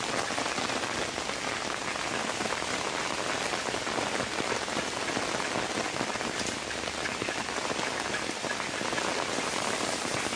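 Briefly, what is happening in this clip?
Heavy cyclone rain falling on leaves and wet ground: a dense, even hiss packed with the patter of countless drops.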